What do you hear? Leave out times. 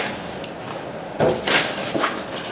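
Hands opening a cardboard box and handling its card and paper packaging: scattered light taps, scrapes and rustles.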